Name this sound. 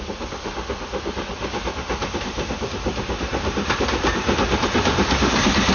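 steam train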